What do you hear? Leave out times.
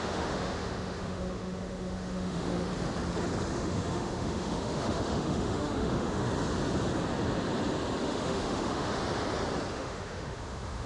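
Ocean surf washing in and breaking against the rocks in continuous swells, with wind buffeting the microphone.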